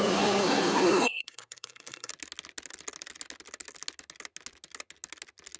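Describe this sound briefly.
Duramax diesel V8 in a lifted mud truck revving hard under load in deep mud, its pitch rising and falling as the throttle is worked.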